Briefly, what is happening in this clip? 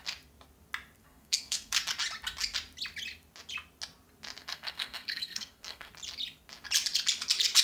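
Pet budgerigars warbling and chirping in rapid, chattering bursts with short pauses.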